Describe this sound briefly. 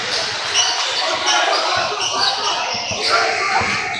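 Basketball game sounds in a large gym: a ball bouncing on the hardwood court amid the voices of players and spectators, echoing in the hall. A few brief shrill high tones cut through.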